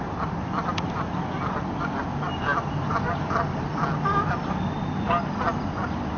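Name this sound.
goose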